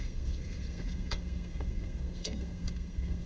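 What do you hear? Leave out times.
Steady low rumble and faint hum on a small fishing boat, with a few sharp knocks from gear handled on deck.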